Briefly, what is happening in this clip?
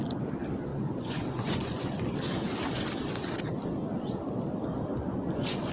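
Rustling and crackling of garden foliage, with scattered clicks over a steady low rumble.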